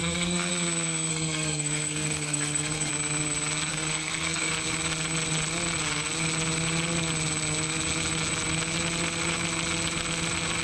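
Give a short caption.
FPV drone's motors and propellers buzzing, recorded by the camera on board, the pitch rising and falling with the throttle.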